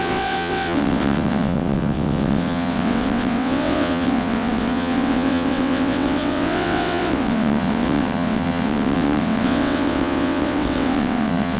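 Racing quadcopter's four 2204 2300kv brushless motors with 5045 props whining in flight on a 4S battery, the pitch rising and falling with the throttle: high at the start, dropping low about one and a half seconds in, then rising sharply again near the end.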